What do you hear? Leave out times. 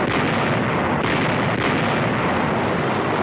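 Artillery barrage.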